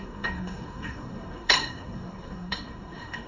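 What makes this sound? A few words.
cutlery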